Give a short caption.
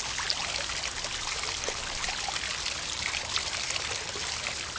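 Water from a small garden water feature pouring and trickling steadily into a pond.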